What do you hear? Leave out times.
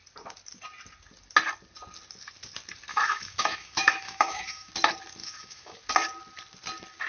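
Ladle stirring onions and green chillies frying in oil in a steel pan, over a light sizzle.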